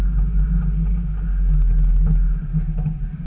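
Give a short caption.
Jeep Wrangler TJ's engine running under low load as it crawls over a rocky trail, a steady low rumble with a few faint clicks.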